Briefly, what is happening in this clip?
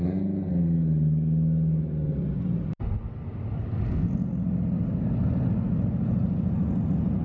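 High-performance car engines running, with a steady engine note through most of the clip.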